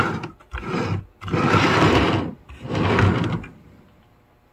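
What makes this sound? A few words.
model locomotive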